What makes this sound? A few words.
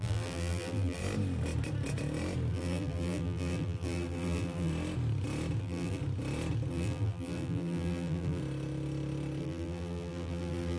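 motorcycle engine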